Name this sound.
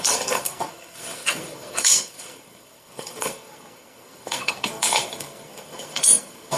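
spoon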